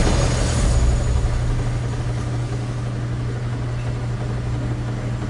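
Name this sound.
washing machine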